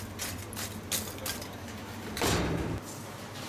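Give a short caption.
Kitchen clatter of metal on metal.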